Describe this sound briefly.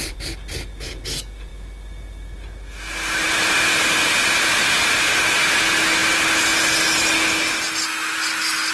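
Clicks and light scraping on a carbon-fibre part.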